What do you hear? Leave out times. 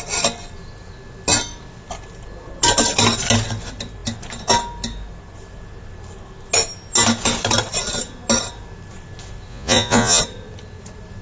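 Perforated steel skimmer clinking and scraping against stainless-steel pots while scooping boiled soya chunks from one pot into another. The clinks come in several irregular clusters with quiet gaps between them.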